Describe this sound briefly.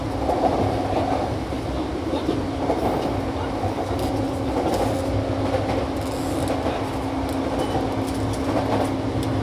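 Interior running noise of a JR E235 series 1000 electric commuter train running steadily: a continuous rumble of wheels on rail under a steady, even-pitched hum, with a few short knocks from the track.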